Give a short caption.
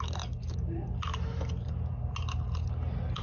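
Close-up chewing of a mouthful of macaroni and cheese: wet mouth clicks and smacks at irregular intervals over a low steady hum.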